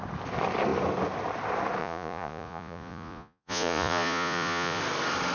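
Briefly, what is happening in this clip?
Audi Q7 pulling away over gravel, with rough tyre-on-gravel noise and wind on the microphone.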